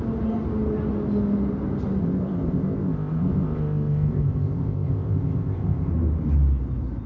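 Soviet-type 81-717 metro car's traction motors whining over the rumble of the running gear, the pitch falling steadily as the train slows along the platform and fading out near the end.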